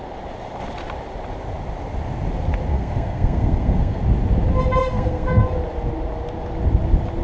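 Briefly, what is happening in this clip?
Mountain bike riding down a dirt forest trail: tyres rumbling over dirt and stones, with wind on the helmet camera's microphone.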